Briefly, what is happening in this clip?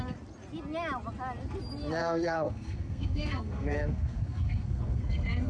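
A few short spoken remarks over a steady low rumble that fills the gaps between the words.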